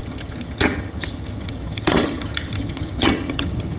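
Thick slime squeezed and pulled apart by hand, giving short, sharp crackling snaps and pops about a second apart. The loudest comes about two seconds in.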